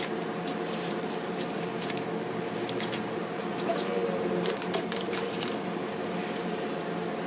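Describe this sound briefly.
Grocery items in plastic packaging being handled and set down on a table.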